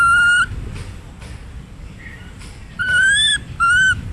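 Baby macaque giving high, thin whistle-like cries: one about half a second long at the start, then two shorter ones near the end, the first of those rising in pitch.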